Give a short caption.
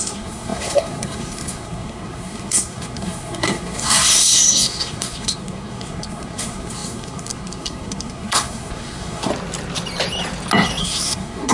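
Kitchen handling sounds as a cloth bundle of yogurt is squeezed over a stainless steel steamer basket in a glass bowl and a weighted pan is set on top.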